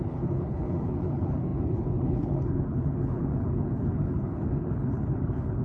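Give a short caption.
Steady cabin noise of a jet airliner in cruise, from a window seat beside the wing-mounted engine: an even, low rumble of engine and airflow. Its upper hiss shifts slightly a few times.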